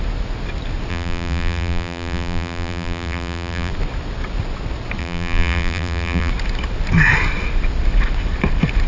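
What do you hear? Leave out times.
Water sloshing against the side of a fishing kayak over steady wind noise.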